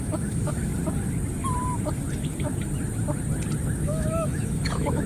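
Short, wavering animal calls, several brief peeps and a few longer warbling notes, over a steady low background noise and a thin, steady high whine.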